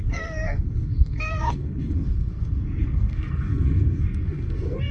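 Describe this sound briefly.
Cat meowing.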